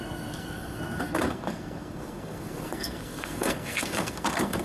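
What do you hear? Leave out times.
Vending machine dispensing a boxed key light.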